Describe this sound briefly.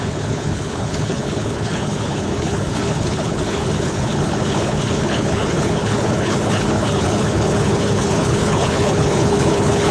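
Claas Lexion 770 TT tracked combine harvesting soybeans through a Geringhoff TruFlex Razor draper header: a steady engine and threshing drone with a steady whine, growing louder as the machine comes closer.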